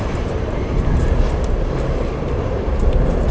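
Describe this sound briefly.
Subway car running, a steady loud rumble with faint scattered clicks, heard from inside the car.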